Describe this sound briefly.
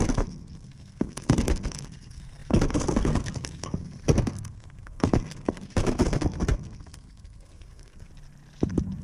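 Ducks' bills pecking and dabbling at feed pellets in a plastic bowl right at the microphone, knocking against the bowl and camera: loud, rapid clattering in bursts with short pauses between.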